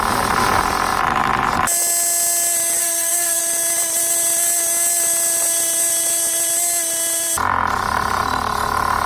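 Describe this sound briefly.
Delta bench grinder running with a wire wheel brushing rust and old paint off a metal ice cream freezer crank handle: a steady motor whine under the rasp of the wire bristles. The sound shifts abruptly several times.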